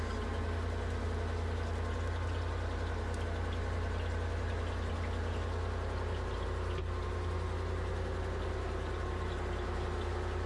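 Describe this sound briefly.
Boat engine running steadily, a constant low drone with no change in speed.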